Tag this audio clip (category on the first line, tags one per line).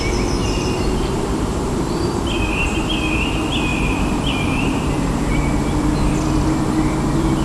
Soundscapes > Nature
field-recording
sound-installation
raspberry-pi
phenological-recording
data-to-sound
natural-soundscape
artistic-intervention
modified-soundscape
soundscape
weather-data
nature
Dendrophone
alice-holt-forest